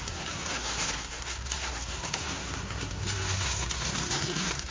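Plastic-wrapped snack packs crinkling and rustling as they are handled and packed into a cardboard box, with small scattered knocks.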